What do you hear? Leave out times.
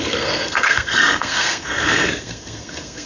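Irregular scraping and rubbing strokes of hand tools working leather, with a few light clicks. The strokes come in short separate bursts.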